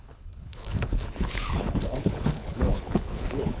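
Baitcasting reel cranked hard on a fish, a fast, fairly even run of clicks and knocks starting about a second in, over low wind rumble on the microphone.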